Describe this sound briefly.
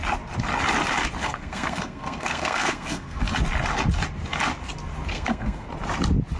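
Plastic sack of wall-texture powder rustling and crinkling in irregular bursts as it is gripped, folded back and tipped toward a bucket.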